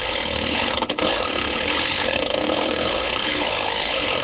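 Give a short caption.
DeWalt cordless driver with a socket running the bolts of a chrome rear differential cover.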